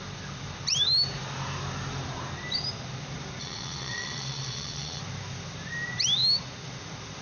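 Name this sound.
canary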